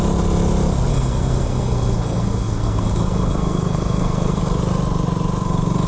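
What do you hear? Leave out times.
KTM RC 200's single-cylinder engine running steadily under way, with road and wind noise.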